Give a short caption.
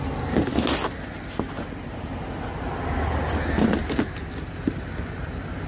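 Handling noise from a hand-held phone as it is carried: scattered knocks and rustles.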